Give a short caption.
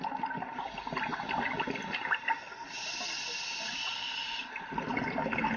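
Scuba diver breathing through a regulator underwater.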